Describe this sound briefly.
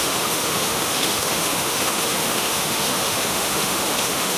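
Steady rain falling: a dense, even hiss with the patter of individual drops, and no thunder.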